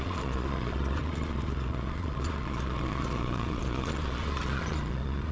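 Motorcycle engine running at a steady pace while riding, with rushing noise from the ride and faint scattered ticks, typical of tyres on a gravel road.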